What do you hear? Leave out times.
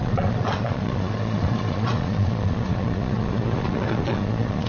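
A steady low mechanical hum.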